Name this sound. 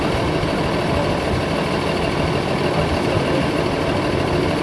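engine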